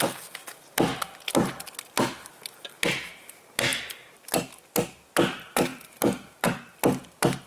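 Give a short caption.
Hand tool cutting into a pine log.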